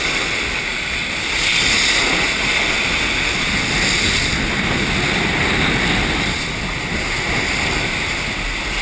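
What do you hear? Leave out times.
Wind rumbling on the microphone and water rushing along the hull of a yacht under sail through choppy sea.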